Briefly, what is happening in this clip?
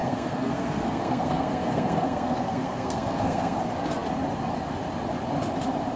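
Open passenger cars of a 15-inch-gauge park railway rolling past on a curve: a steady rumble of wheels on rail that slowly grows fainter, with a few light clicks.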